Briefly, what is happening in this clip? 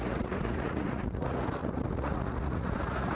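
Loud, steady wind rushing over the camera microphone, the airflow of a paraglider in flight.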